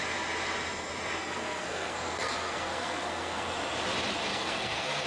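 Handheld propane torch burning with a steady hiss, its flame held on the shock absorber's lower mounting nut to heat it loose. There is a short click about two seconds in, and the hiss grows louder about three and a half seconds in.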